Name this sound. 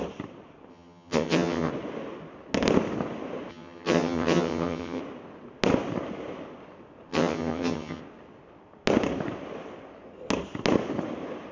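fireworks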